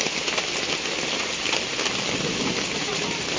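Heavy rain pouring down in a dense, steady patter, with countless drops ticking on the tarpaulin and sheet-metal awning overhead.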